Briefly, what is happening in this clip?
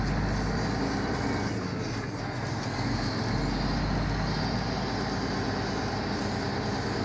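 Freightliner truck's diesel engine running as the truck drives along, heard inside the cab with tyre and road noise from the wet road.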